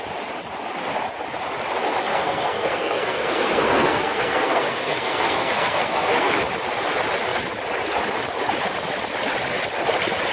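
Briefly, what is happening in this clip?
River water flowing and rushing steadily.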